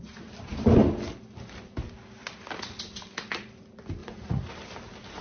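Packaging being handled: a single thud about half a second in, then scattered crinkling and rustling of bubble wrap and packing paper around the wrapped soap cutter.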